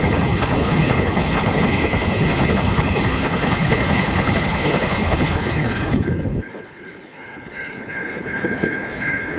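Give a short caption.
Level-crossing bell ringing over the approaching rumble of a train.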